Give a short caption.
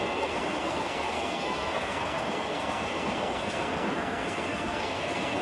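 Empty cement hopper wagons of a freight train rolling past close by: a steady rumble of wheels on rail with clattering over the rail joints and a faint high steady whine from the wheels.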